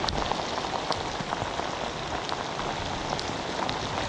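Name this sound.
rain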